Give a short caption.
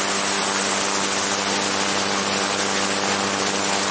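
Autogyro's engine and propeller running steadily in flight, over heavy wind rush on the onboard microphone.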